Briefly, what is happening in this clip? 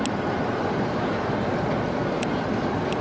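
Steady mechanical rumble and noise at a harbour quay.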